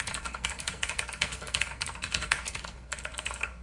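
Fast typing on a computer keyboard: a dense run of keystrokes that stops shortly before the end.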